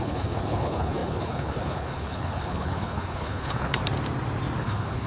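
Pond-side outdoor ambience: a steady low hum with faint bird chirps recurring throughout, and a short cluster of sharp clicks about four seconds in.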